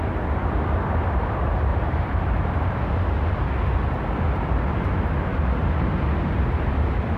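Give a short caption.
Jet airliners on final approach, a steady jet engine rumble.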